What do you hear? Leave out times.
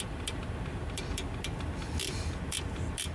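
Channel selector encoder of a Stryker SR955HPC 10-meter radio clicking through its detents as the knob is turned by hand.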